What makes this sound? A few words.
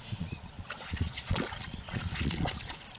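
footsteps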